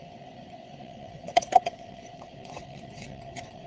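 Enamelled copper wire being unwound by hand from a toroidal transformer core: a cluster of sharp metallic clicks and clinks about one and a half seconds in as the wire is pulled through the ring, then a few lighter ticks, over a steady faint background drone.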